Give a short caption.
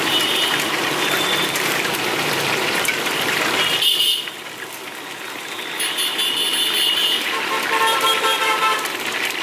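Chicken pieces deep-frying in a kadai of hot oil.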